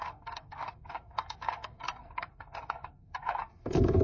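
Steel drain plug being spun by hand out of a Ford 3000 tractor's oil pan, its threads scraping in short, irregular bursts about four a second. Near the end the plug comes free with a sudden loud burst as the old oil starts to gush out.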